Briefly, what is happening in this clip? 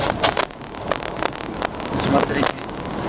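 Car cabin noise in city traffic, a steady rumbling hum.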